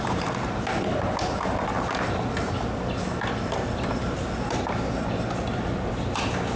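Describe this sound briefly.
About a dozen irregular sharp clicks and knocks, as of hard objects being handled.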